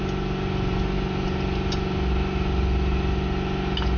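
Steady machine hum running in the background, with a low rumble swelling about halfway through. A few faint light clicks come from small metal engine parts being handled.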